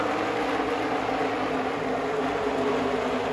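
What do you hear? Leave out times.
NASCAR Xfinity Series stock cars' V8 engines running at speed on the track.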